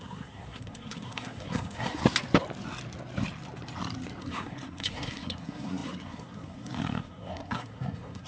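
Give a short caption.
Several dogs playing rough together: scuffling on wood-chip mulch with short, sudden dog sounds scattered throughout.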